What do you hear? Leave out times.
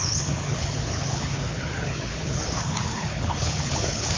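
Outdoor ambience under a steady low rumble.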